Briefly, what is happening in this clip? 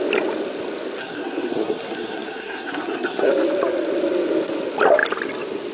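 Underwater sea ambience picked up by a camera below the surface.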